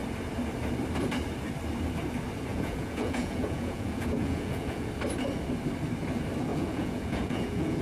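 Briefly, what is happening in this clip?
Hankyu 6300 series electric train running, heard from inside the car: a steady rumble with irregular clicks of the wheels over rail joints.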